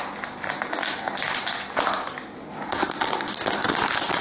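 Foil blind-bag packet crinkling as hands work at it to tear it open. Sparse and quiet at first, it grows denser and louder from about three seconds in.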